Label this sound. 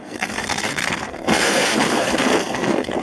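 car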